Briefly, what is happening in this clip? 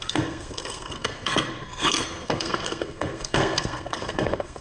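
Irregular metallic clicks, clinks and knocks of a furnace gas valve and threaded black-iron gas pipe fittings being handled and screwed together by hand, with an occasional heavier thunk as parts or tools are set down.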